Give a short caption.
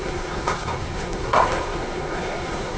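Light, scattered clicks and taps of small wooden parts knocking against each other as they are handled and fitted onto a wooden model chassis.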